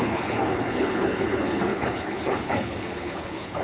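Sanyo 6000 series electric train running, heard from inside the car: a steady rumble of wheels on rail with a few sharp clacks from the wheels over the track, one at the start, a pair about two and a half seconds in, and one near the end.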